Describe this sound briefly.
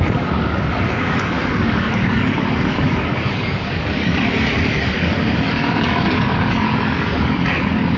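Steady rushing of wind and street traffic heard from a moving bicycle.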